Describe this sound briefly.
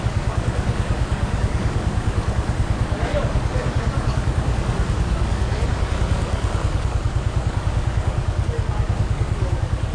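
Motorcycle engine running at low speed in slow traffic, a steady low throb.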